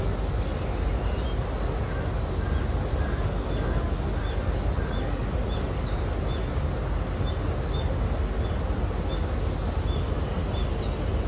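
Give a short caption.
Outdoor ambience: a steady low rumble of background noise.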